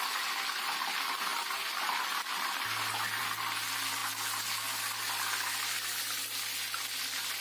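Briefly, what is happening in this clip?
Red chilies deep-frying in hot oil in a wok: a steady sizzle, with the chilies stirred in the oil.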